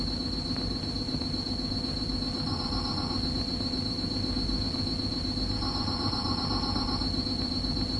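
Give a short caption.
Film soundtrack night ambience of insect-like trilling: a steady high-pitched trill over a low, rapidly pulsing drone.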